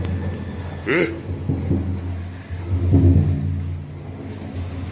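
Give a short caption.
Train passing on the tracks directly above a corrugated steel culvert underpass, heard from inside the pipe.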